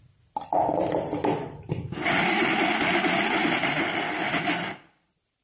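A few clattering knocks as the lid and steel jar are set in place, then an Indian mixer grinder runs for about three seconds, blending a thick chickpea, cocoa and oil paste, and cuts off.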